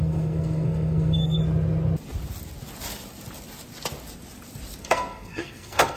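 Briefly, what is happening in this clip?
Steady hum of an elevator car travelling.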